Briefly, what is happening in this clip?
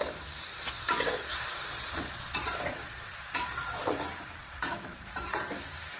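Eggplant stir-frying in a metal wok: a steady sizzle.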